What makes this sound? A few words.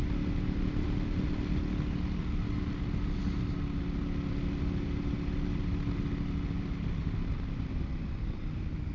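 motorcycle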